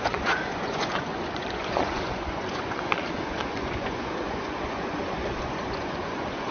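River water flowing past and lapping against the stones of a shallow rock-ringed pool at the bank, a steady wash with a few brief ticks in the first few seconds.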